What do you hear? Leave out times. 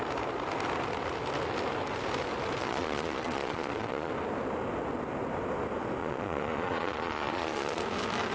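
Delta II rocket climbing after liftoff, its main engine and strap-on solid boosters heard from a distance as a loud, steady, unbroken rumble.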